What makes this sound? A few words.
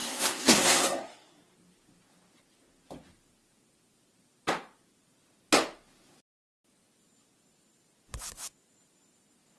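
quadcopter drone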